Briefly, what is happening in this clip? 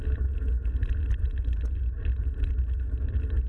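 Steady low rumble of wind and tyre noise on an action camera's microphone while riding a mountain bike on a forest trail.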